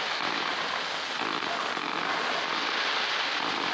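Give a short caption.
Fireworks crackling and hissing in a dense, rain-like patter as a fountain of red sparks goes up.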